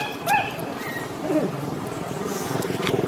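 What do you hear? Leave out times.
Macaque calls.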